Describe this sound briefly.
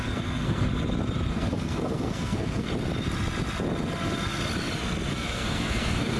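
Toro Dingo TX 1000 mini skid steer running steadily while it is driven on its tracks and raises and lowers its loader bucket, with a faint steady high whine over the engine.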